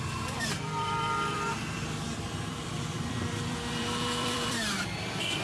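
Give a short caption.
Street traffic noise: a steady rumble of passing vehicles, with a few brief held tones.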